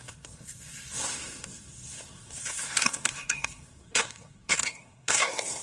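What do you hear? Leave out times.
A hand spade digging and scraping through grassy soil, crunching earth and roots, stroke after stroke.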